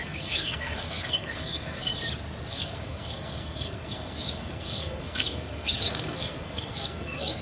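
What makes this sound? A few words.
sparrow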